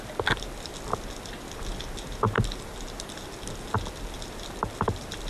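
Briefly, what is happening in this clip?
Underwater ambience heard through a diving camera: a faint steady crackle of tiny clicks.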